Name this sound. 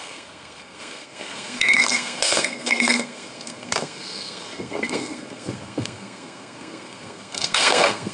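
clinking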